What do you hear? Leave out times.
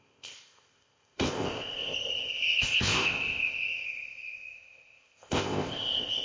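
Daytime aerial fireworks: a dozen sharp shell bursts, each trailing off in a long echo.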